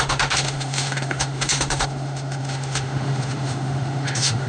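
Hatchet chopping a thin stick of kindling at the lip of an offset smoker's steel firebox: a quick run of sharp taps and cracks in the first two seconds, then a few more knocks near the end as the kindling goes into the firebox.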